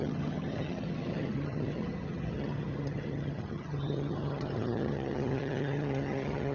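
Street traffic heard from a moving scooter: motorbike engines running just ahead, over a steady low rumble.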